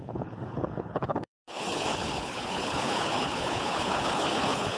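Sea surf breaking, with wind buffeting the microphone; the sound drops out briefly about one and a half seconds in, then the surf runs on as a steady wash.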